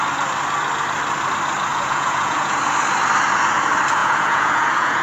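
Steady road-traffic noise: vehicle engines running and tyre hiss, with no single event standing out, growing a little louder about halfway through.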